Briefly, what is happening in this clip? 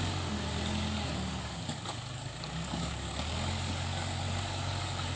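Case 580K backhoe loader's diesel engine working, its note rising and falling in repeated cycles as it works.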